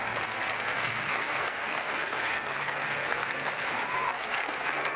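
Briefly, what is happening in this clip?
Audience applauding.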